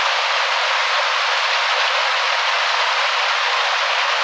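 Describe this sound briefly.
Small waterfall cascading over rocks into a stream: a steady, even rushing hiss of falling and splashing water, thin and without any deep rumble.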